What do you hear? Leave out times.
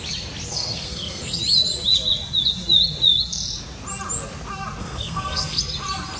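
Male Blue-and-white Flycatcher singing.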